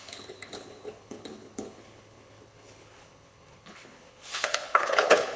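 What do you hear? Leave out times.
Metal hand tools and engine hardware clinking and rattling in several short bursts of clatter, with quiet gaps between.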